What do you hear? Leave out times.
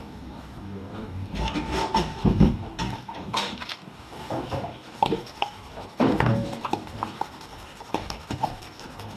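A metal spoon clinking, tapping and scraping against a steel plate and a glass mixing bowl as spice pastes and dried herbs are scooped in, a run of irregular sharp clicks.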